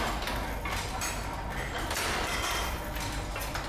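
A 1930s David Crabtree Axminster gripper loom running, its mechanism clattering steadily, with a sharp clack at the start and a louder one about two seconds later.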